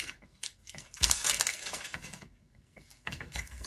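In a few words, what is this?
foil wrapper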